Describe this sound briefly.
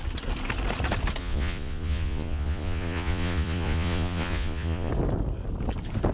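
Wind rushing over the camera microphone over the rumble of a Mondraker Foxy R mountain bike's tyres on a dry dirt trail at speed, with frequent clicks and knocks as the bike rattles over bumps.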